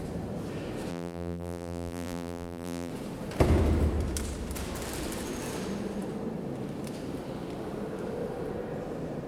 Rue de la Légion dHonneur, Saint-Denis, France - La Basilique de Saint-Denis (Lady Chapel)
The quietest spot in La Basilique de Saint-Denis with an almost constant stream of local people lighting candles and offering prayers (recorded using the internal microphones of a Tascam DR-40).